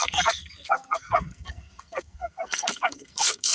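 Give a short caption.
Grey francolins calling in quick runs of short, falling chattering notes, several times over.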